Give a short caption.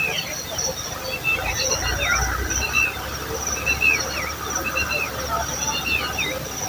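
Outdoor birdsong: many short chirps from birds, over a steady high insect whine.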